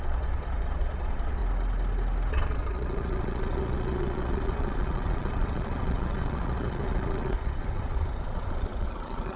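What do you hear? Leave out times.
Caterpillar D7 3T crawler dozer's engine running steadily.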